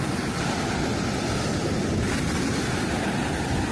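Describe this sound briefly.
Surf breaking and washing up on a beach.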